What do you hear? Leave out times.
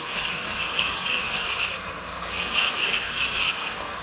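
Insects calling: one steady high-pitched buzz.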